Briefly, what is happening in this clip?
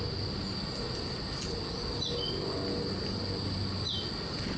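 Steady high-pitched insect drone, typical of crickets.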